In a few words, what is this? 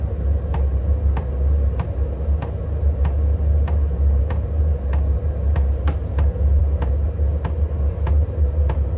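fuel pump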